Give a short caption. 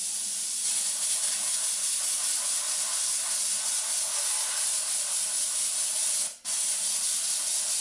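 Airbrush with a homemade screen nozzle cap spraying a speckle coat.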